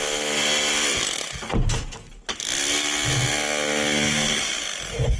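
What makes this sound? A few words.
rotary hammer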